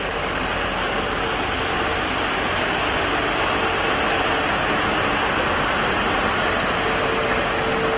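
Road-sweeper truck working at close range: its engine, spinning side brush and water spray jets make a steady rushing noise. A steady whine comes in briefly around the middle and again near the end.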